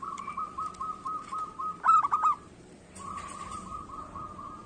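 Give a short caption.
Zebra dove (perkutut) cooing.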